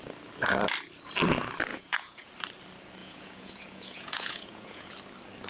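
Plastic cordless-tool battery packs being handled and set down on a tile floor: a few separate clunks and clicks, the loudest two about a second and a second in.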